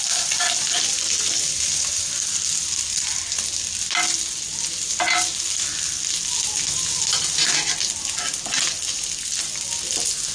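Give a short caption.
Sardines sizzling in a little oil in a cast-iron skillet, pan-roasting rather than deep-frying.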